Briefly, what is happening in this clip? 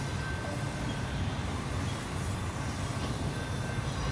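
BNSF double-stack intermodal freight train rolling past, a steady rumble of well-car wheels on the rails.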